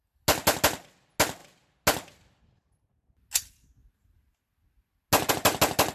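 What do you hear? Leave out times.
AR-15-pattern rifle, a Smith & Wesson M&P15 Sport II, firing at the range: single shots at uneven spacing.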